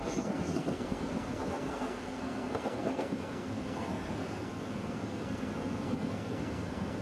Fortezza/Franzenfeste, waiting train
Night train Munich-Rome waiting to get back to ride down the southside of the Alps.
Franzensfeste Province of Bolzano-Bozen, Italy, 2 April 2011